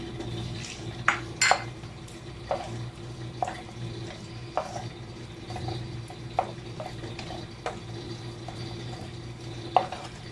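A wooden spoon stirs roasted peanuts through thick caramelized sugar in a non-stick frying pan, knocking and scraping against the pan at irregular intervals about a second apart. A steady low hum runs underneath.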